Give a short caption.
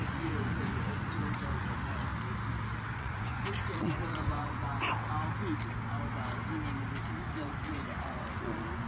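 Indistinct voices talking at a distance over a steady low hum, with a few short clicks.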